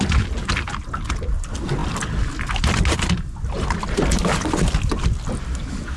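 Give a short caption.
Water slapping and splashing irregularly against the hull of a small welded aluminum boat.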